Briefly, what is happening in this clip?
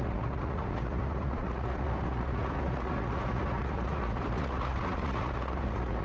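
Spec Miata race car's four-cylinder engine running steadily, heard from inside the car over a constant rush of wind and road noise.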